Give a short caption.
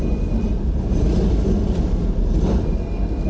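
Hong Kong double-decker tram running slowly around a curve, heard from on board: a steady low rumble from the running gear, with a few clicks from the wheels on the rails and a faint high wheel squeal that comes and goes.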